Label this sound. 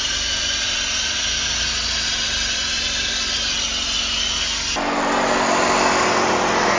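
spray bottle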